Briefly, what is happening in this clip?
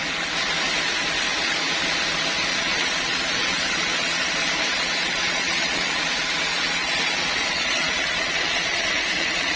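Band sawmill running steadily, a constant machine whir with a hum of several fixed tones from the blade and its drive.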